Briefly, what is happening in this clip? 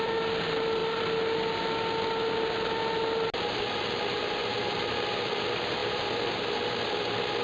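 A running corrugated cardboard production line (corrugator).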